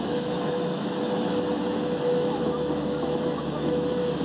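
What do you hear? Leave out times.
WAP-5 electric locomotive and its passenger coaches rolling past along the platform as the train pulls in.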